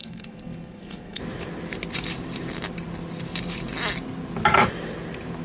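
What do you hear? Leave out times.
Small metal clicks and scratches of a thin tool prying the retaining ring off a Vostok watch's case back, with scattered light ticks and a few louder clicks.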